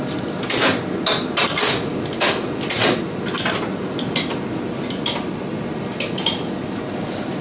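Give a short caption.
Sharp metallic clicks and clunks as the Shimadzu RadSpeed X-ray tube head and collimator are handled and shifted on their mount.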